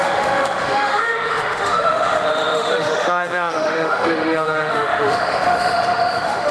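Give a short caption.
A basketball being dribbled on a hardwood gym floor during a game, with the voices of players and onlookers carrying through the echoing hall.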